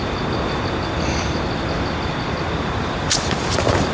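Steady outdoor background ambience, a low even rumble like distant traffic, with a faint high regular pulsing over it. A short sharp click comes about three seconds in.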